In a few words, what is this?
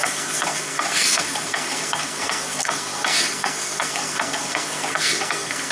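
clock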